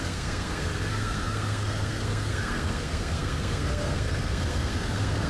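Steady, even low rumble with a hiss over it: outdoor background noise with no distinct event.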